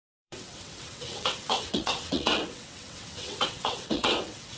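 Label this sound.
wok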